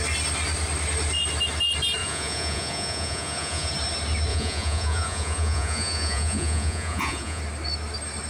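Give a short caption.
Diesel locomotive horn sounding two long blasts.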